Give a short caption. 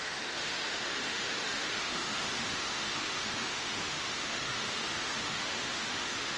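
Steady, loud noise of a stone-crushing plant running, with crushed stone pouring off a chute and riding along conveyor belts.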